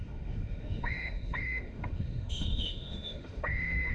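Whistle blasts over crowd noise: two short blasts about a second in, a short higher-pitched one a little past halfway, and a longer blast starting near the end.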